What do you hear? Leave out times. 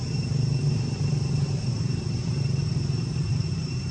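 Steady outdoor background.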